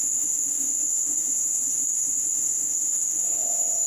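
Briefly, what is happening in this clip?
Steady, high-pitched drone of an insect chorus in tropical forest.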